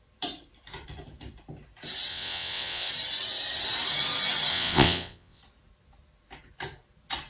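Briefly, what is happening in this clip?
Cordless drill driving the screws that fix fan blades to a ceiling fan's motor housing.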